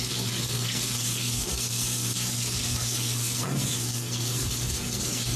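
Kitchen tap running steadily into a stainless steel sink, with a brief bump about three and a half seconds in.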